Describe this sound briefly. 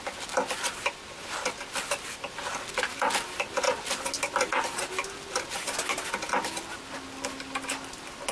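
Antique carving gouge cutting by hand into a wooden block.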